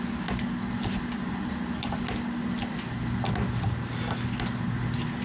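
Scattered light clicks and knocks from a 1983 BMW R65's throttle twist grip being worked by hand and let snap back, the loudest about three and a half seconds in. The grip turns stiffly on its original, nearly 40-year-old throttle cables. A faint low hum sits underneath.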